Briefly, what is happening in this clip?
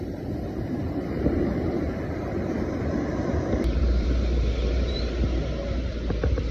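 Surf washing in over sand at the water's edge, with wind on the microphone.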